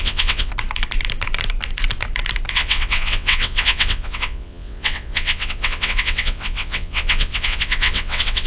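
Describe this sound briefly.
Typing sound test on a Keychron Q1 Pro mechanical keyboard with its stock Keychron banana (yellow) switches and KSA-profile keycaps: a fast, steady run of keystroke clacks.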